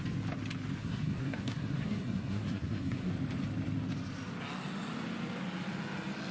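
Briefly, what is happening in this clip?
Several banger racing cars' engines running and revving together, their pitch rising and falling.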